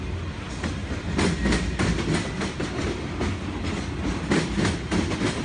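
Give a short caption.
Freight train of tank cars and covered hopper cars rolling past close by: a steady low rumble of wheels on rail, with a running stream of clicks and clacks as the wheels cross rail joints.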